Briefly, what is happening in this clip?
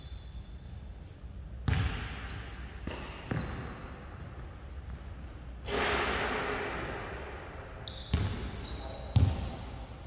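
A basketball bounced on a hard gym floor, each thud echoing in the large hall.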